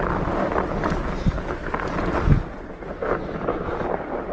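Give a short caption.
Norco fat bike being ridden over a snowy trail: a steady rough noise of the wide tyres rolling through snow, mixed with wind on the microphone, with a few short knocks from the bike going over bumps.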